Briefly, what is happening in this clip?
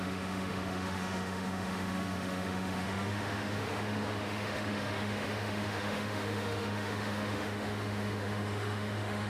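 Farm stock diesel tractor engine running steadily under heavy load while pulling the weight-transfer sled at a governed slow speed.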